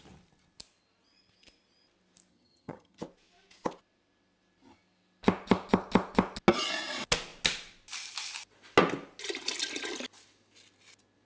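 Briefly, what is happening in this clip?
Kitchen preparation sounds in separate bursts with silent gaps: a metal cleaver knocking and scraping on a wooden chopping board, and metal clinks from a stainless-steel citrus juicer, one ringing on briefly.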